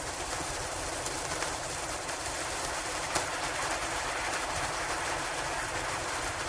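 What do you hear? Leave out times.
Steady winter-storm ambience: an even rush of wind and blowing snow, with a few faint clicks.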